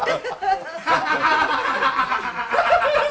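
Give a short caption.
Several people laughing heartily together, with loud open-mouthed belly laughs from men.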